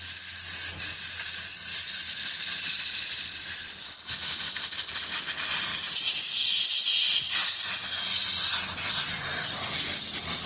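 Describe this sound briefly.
Compressed-air blow gun hissing steadily as its jet blasts dust out of a deeply carved wooden panel, the hiss swelling and easing as the nozzle moves over the carving.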